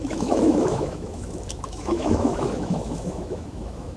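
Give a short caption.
Canoe paddle strokes in floodwater.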